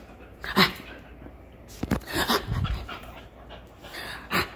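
Dog panting in a few short, irregular bursts of breath with a rubber ball toy in its mouth.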